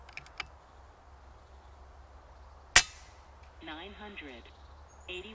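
FX Impact M3 PCP air rifle firing a single sharp shot about two and a half seconds in, a chronograph test shot after the hammer-spring tension has been lowered one click, preceded by a few light mechanical clicks. Near the end a chronograph app's voice reads out the velocity through a phone speaker.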